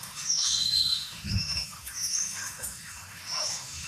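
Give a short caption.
A small bird calling in the background.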